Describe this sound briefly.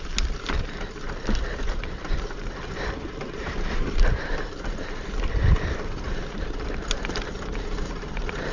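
Mountain bike riding down a rough dirt trail: a steady rumble of tyres on the ground with frequent rattling knocks as the bike goes over bumps.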